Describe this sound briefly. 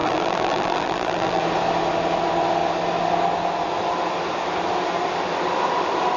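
Tokyu 8500 series train heard from inside the car while running underground under power: a loud, steady roar from its traction motors and cooling fans, with a motor whine that climbs slowly in pitch as the train picks up speed.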